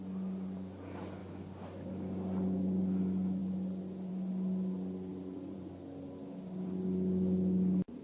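A steady low motor hum that swells and fades and cuts off suddenly near the end.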